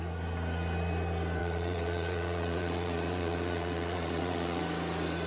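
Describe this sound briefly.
Subcompact tractor engine running at a steady speed while working.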